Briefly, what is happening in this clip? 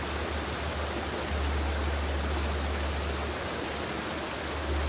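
Mountain river flowing steadily, a continuous rushing of water.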